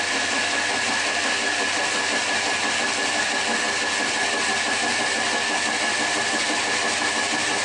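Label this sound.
food processor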